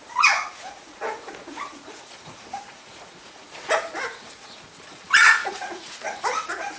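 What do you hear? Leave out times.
Two-week-old puppies squealing and whining in short, high-pitched cries.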